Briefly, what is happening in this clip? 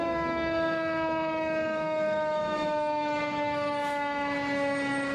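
Fire truck siren winding down, one tone with overtones sliding slowly lower in pitch, the long coast-down of a mechanical siren as the apparatus arrives on scene.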